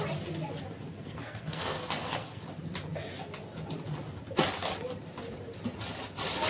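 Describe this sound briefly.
Hot oil faintly sizzling and foaming in a kadhai around a pinch of asafoetida.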